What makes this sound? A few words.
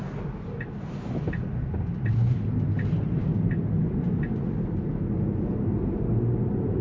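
turn signal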